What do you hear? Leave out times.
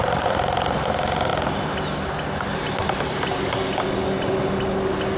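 Water dripping and splashing as a seine net full of carp fingerlings is worked in the pond, with scattered small splashes.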